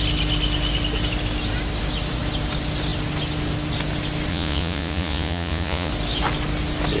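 Birds chirping faintly: a high trill that falls slightly and ends a second or so in, then scattered short chirps. Under them runs the steady hum and hiss of an old film soundtrack.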